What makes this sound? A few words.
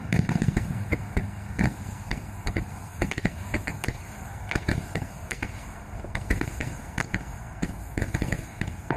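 firework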